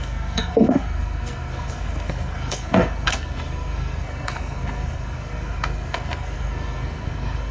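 Steel hand tools clinking and tapping against a differential's carrier and ring gear during reassembly: a few sharp metallic clinks, loudest about a second and three seconds in, then lighter scattered clicks.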